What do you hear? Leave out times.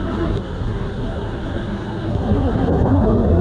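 Heavy rain falling steadily.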